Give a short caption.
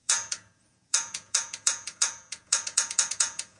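Piezo igniter starter button on a State gas water heater clicking.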